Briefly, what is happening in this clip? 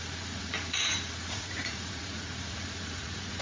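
Kitchen utensil sounds at an enamelled cast-iron pot.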